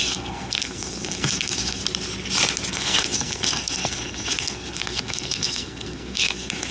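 A sheet of paper being folded and creased by hand into a paper fortune teller, rustling and crinkling with irregular crisp crackles as the folds are pressed down.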